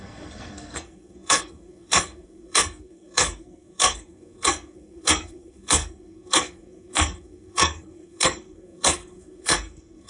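Mechanical pendulum metronome ticking at an even, moderate tempo of about three ticks every two seconds. The ticks begin about a second in and stop abruptly near the end.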